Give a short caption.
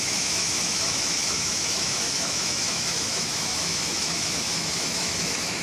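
Steady machinery noise from stone-cutting equipment running: a continuous hiss with a low hum underneath.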